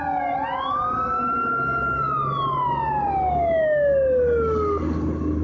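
Fire truck siren wailing: the pitch dips, rises quickly and holds high, then falls in a long slow glide and cuts off abruptly about four and a half seconds in. A low steady rumble runs underneath.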